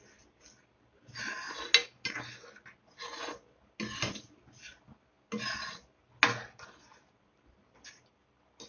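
A spoon stirring and scraping around a pan of dal, in about five rough strokes of half a second or so. Three sharp clacks of the spoon against the pan fall about two, four and six and a half seconds in, the first the loudest, with a couple of lighter taps near the end.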